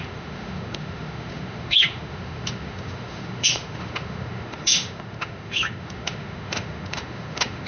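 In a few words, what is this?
budgerigar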